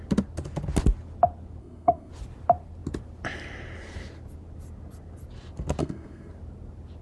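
Computer keyboard typing in short bursts of key clicks, with three evenly spaced key strikes around one and a half seconds in, then a pause before a few more taps.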